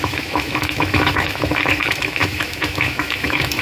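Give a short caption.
Thick okra and ogbono soup bubbling in a pot, with a dense, irregular popping of bubbles over a steady low hum.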